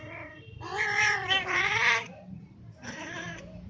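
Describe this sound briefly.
Cats yowling while mating: a run of long, drawn-out yowls that waver in pitch.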